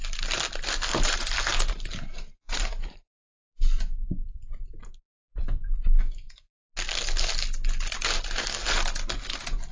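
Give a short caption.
Plastic trading-card pack wrappers crinkling and tearing as card packs are ripped open, in bursts that stop dead in between.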